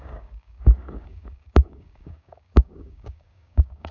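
Four dull thumps about a second apart, with soft rustling between them: handling noise from the phone that is recording.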